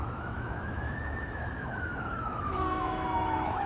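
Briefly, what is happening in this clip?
Police car siren wailing in slow rising and falling sweeps, growing louder as the car approaches.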